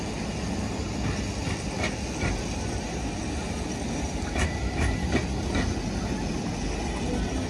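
A cable-hauled Great Orme Tramway car rolling past on its steel rails: a steady low rumble, with a few clanks and knocks from the running gear around the middle and a brief high squeal near four and a half seconds in.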